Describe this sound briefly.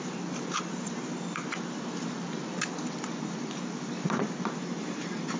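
Scattered light clicks and taps of a motorcycle front brake caliper and its slide pins being handled and refitted.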